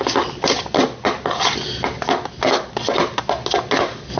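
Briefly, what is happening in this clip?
Metal spoon stirring white glue and shaving cream in a bowl, knocking and scraping against the bowl in quick, irregular strokes.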